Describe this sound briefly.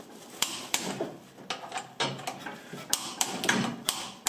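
Hand tools working on metal car parts.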